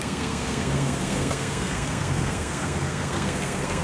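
Steady background noise of road traffic with a low hum that swells briefly about a second in.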